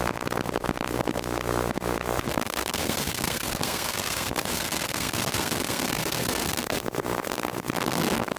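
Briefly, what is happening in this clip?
Small FPV quadcopter's electric motors buzzing and wavering in pitch as it flies, heard with a dense crackle.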